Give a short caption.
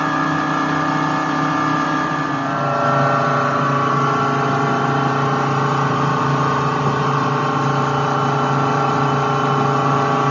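Two-roll rubber mixing mill running steadily while mixing rubber compound, its drive giving a constant mechanical hum with whining tones.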